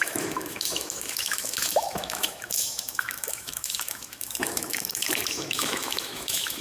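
Water dripping onto a wet concrete tunnel floor: many separate drops at an irregular pace, some with a short plinking pitch.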